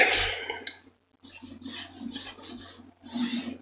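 Watercolour round brush drawing strokes of wash across sketchbook paper: a few faint, short brushing sounds about half a second apart, with a single click about a second in.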